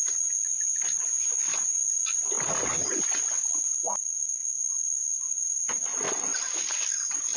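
A steady, high-pitched insect drone from the swampland, unbroken throughout, with a few soft rustles underneath around the middle.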